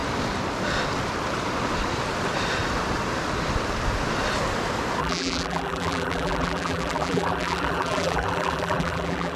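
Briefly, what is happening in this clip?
Wind blowing over the microphone: a steady rushing noise with a few brief louder gusts.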